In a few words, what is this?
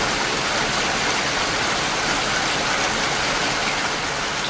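rain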